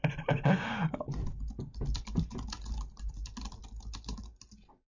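Typing on a computer keyboard: a quick, uneven run of key clicks that stops about four and a half seconds in.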